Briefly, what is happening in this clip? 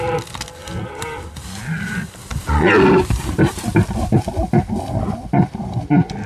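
Red deer stags roaring in the rut: a series of deep, hoarse roars of varying length, some with a wavering pitch.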